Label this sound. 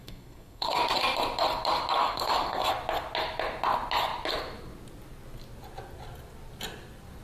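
kitchen utensil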